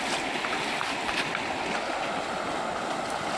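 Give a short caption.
Shallow, stony river water running steadily, with cattle wading through it.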